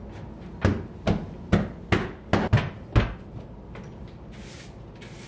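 A quick run of seven sharp knocks or bangs, about two a second, then two short hisses near the end.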